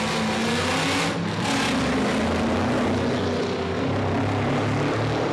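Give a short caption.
A car engine revving hard under acceleration.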